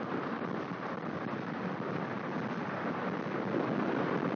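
Wind rushing over a helmet camera's microphone on a bicycle rolling down a paved street, with tyre noise on the tarmac; a steady rush that grows a little louder toward the end.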